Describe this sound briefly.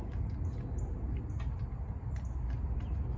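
Scattered small clicks and taps of hand work on the mower's starter mounting, over a steady low rumble, with a few faint bird chirps.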